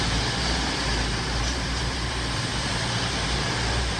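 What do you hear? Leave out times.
Class 222 Meridian diesel-electric multiple unit arriving at the platform.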